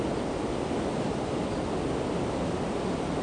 福興村, Ji'an Township - Next to farmland
Next to farmland, Dogs barking, The sound of water streams, The weather is very hot
Zoom H2n MS+ XY